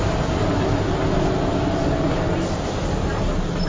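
Inside a Scania N94UB Omnidekka double-decker bus under way: steady engine drone and road rumble, with a faint wavering whine and a few light rattles of the body and fittings.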